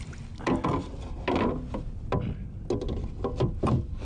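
Handling noise on a kayak: a plastic fish-measuring board and landing net knocking against the plastic hull, about six sharp knocks with the loudest less than a second in, and water splashing off the board as a redfish is landed.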